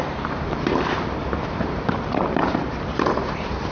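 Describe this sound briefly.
Tennis racquets striking the ball in a baseline rally on clay.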